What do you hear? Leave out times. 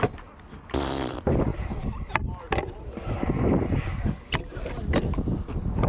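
Stunt scooter wheels rolling on a concrete skatepark with a steady low rumble, broken by several sharp clicks and knocks.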